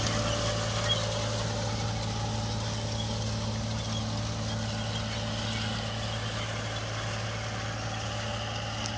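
A vehicle engine running steadily at an even speed, a constant low drone.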